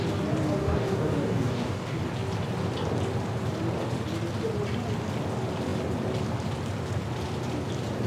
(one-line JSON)
{"title": "Madison St, Flushing, NY, USA - M Train elevated station on Forest Ave", "date": "2022-03-10 10:30:00", "description": "Sounds of rain at the M Train elevated station on Forest Avenue.", "latitude": "40.70", "longitude": "-73.90", "altitude": "29", "timezone": "America/New_York"}